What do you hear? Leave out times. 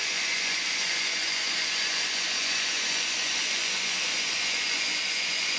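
Vertical band saw with a half-inch bi-metal variable-tooth blade cutting 3/16-inch 5052-H32 aluminium plate.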